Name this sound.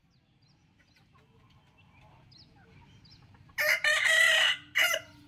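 rooster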